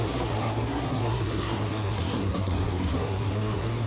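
A pack of dirt-track modified race cars' V8 engines running hard together at racing speed. It is a loud, steady drone of several engines at once, their pitch wavering as the cars go through the turn.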